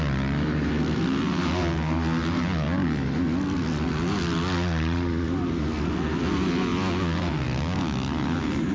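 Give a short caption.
Motocross bikes racing past on the track, their engines revving up and down repeatedly as they accelerate, shift and back off, several engines overlapping.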